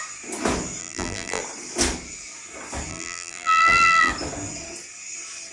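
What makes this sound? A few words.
cat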